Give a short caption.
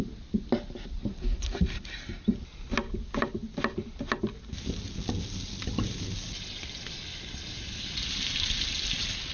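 Sliced wild mushrooms and vegetables sizzling in a frying pan, with louder scrapes of stirring now and then.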